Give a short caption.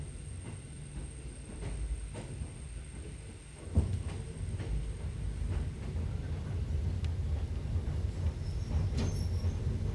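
Hakone Tozan Railway electric train running downhill, heard from inside the car: a steady low rumble of wheels on rail.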